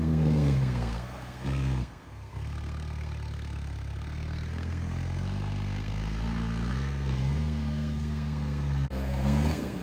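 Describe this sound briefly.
Off-road 4x4's engine revving hard, its pitch rising and falling.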